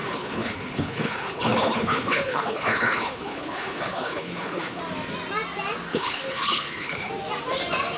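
Several children's voices chattering and calling out over one another.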